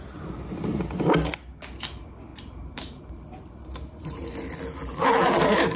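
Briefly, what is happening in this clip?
Hard clear plastic storage tubs clicking and knocking as they are handled.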